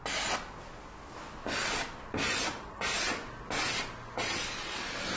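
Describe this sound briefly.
A series of rasping strokes rubbing across a canvas.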